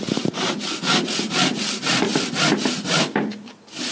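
Handsaw sawing through a sheet of plasterboard with quick back-and-forth strokes, about four a second, breaking off briefly near the end and then starting again.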